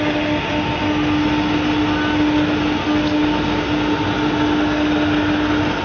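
CNC router spindle engraving three-layer King Color Core HDPE plastic, a steady whine with one held tone, over the even rush of the dust-extraction vacuum pulling through the dust shoe.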